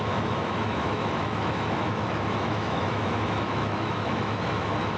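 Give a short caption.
Barge's sand-unloading machinery running steadily: a loud, even drone with several constant hum tones, one high whine among them, over a thick wash of noise.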